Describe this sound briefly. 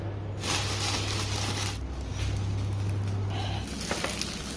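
Plastic and paper bags rustling and crinkling as they are picked up and carried, in several bursts, over a steady low hum.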